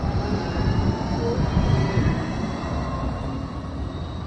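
Gold Coast G:link light-rail tram, a Bombardier Flexity 2, pulling away from the stop. Its electric drive whines in several thin tones, some rising slightly, over a low rumble of wheels on rail. The sound peaks about two seconds in and fades as the tram moves off.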